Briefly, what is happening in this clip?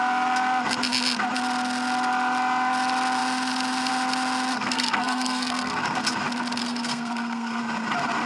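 BMW E36 M3 rally car's straight-six engine at racing speed, heard from inside the cabin over road and tyre noise.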